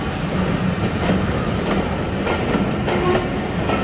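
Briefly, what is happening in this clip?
A train running along the track, its wheels clattering over the rail joints in a steady, continuous rumble.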